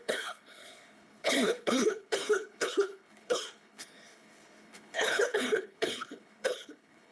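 A person coughing repeatedly: a dozen or so short, sharp coughs in several bouts, with brief pauses between them.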